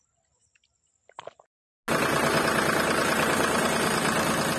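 A small battery-driven DC motor water pump starts abruptly about one and a half seconds in and runs steadily with a fast, even buzz and rush. Before it, a few faint clicks and plops.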